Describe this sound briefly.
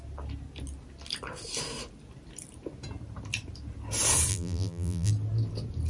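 Fried noodles being slurped.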